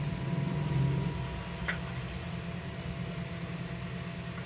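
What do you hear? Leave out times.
Metal cookware clinking.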